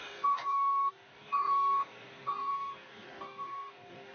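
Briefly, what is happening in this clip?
Bobcat T595 compact track loader's diesel engine running as the machine drives on gravel.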